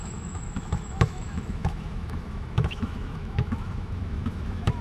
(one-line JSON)
{"title": "Rende Park, Bade Dist. - the ground 2", "date": "2017-07-18 18:04:00", "description": "Place the microphone on the ground of the basketball court, Traffic sound, for World Listening Day 2017", "latitude": "24.94", "longitude": "121.29", "altitude": "142", "timezone": "Asia/Taipei"}